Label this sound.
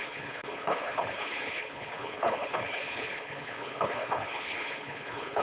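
clicking mechanism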